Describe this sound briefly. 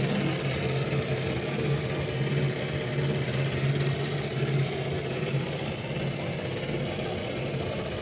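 A running motor's steady, unchanging low hum.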